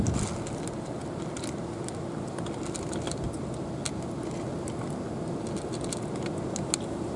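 Two cats eating dry kibble from plastic bowls, with irregular sharp crunches as they chew over a steady low background hum.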